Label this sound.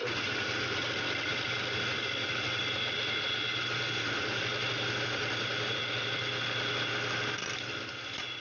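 drill press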